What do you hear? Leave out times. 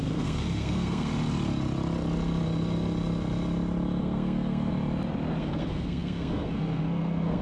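Yamaha YZ250 two-stroke dirt bike engine running under way, heard from on the bike, with a steady note and small rises and falls in revs.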